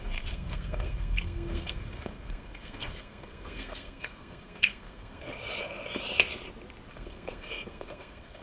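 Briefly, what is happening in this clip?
Close-miked eating sounds: chewing with frequent short wet smacks and clicks as rice and curry are eaten by hand, fingers working through the rice between mouthfuls.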